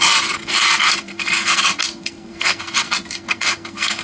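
Paper crackling and tearing in a run of short, scratchy strokes as a dull single-bevel holed kitchen knife drags into a sheet instead of slicing it: the edge is blunt and snags and rips the paper.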